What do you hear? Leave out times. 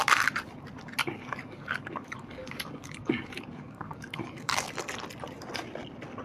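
Pani puri being eaten: crisp hollow puri shells crunching as they are bitten, with wet slurping of the spiced pani water and chewing, in irregular bursts.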